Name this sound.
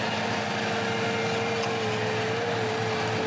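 excavator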